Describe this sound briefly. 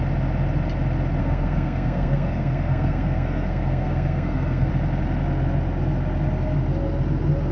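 Yanmar rice combine harvester's diesel engine idling steadily.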